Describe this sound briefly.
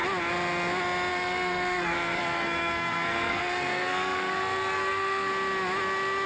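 Sport motorcycle engine running hard at high revs at highway speed, a high, steady whine that dips briefly in pitch several times and climbs back.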